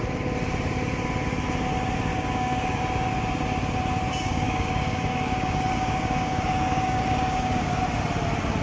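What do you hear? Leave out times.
Heavy construction machinery running: a steady engine drone with a high whine.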